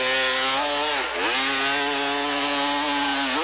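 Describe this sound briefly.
Hillclimb motorcycle engine pulling hard up a steep dirt hill, its pitch holding steady.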